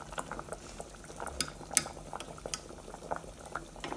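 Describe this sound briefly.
Soup boiling hard in a stainless steel saucepan: a dense, irregular patter of bubbles popping, with a few sharper clicks from chopsticks stirring against the pot.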